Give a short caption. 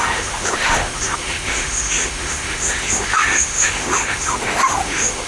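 A troop of banded mongooses keeps up a dense chatter of short contact calls.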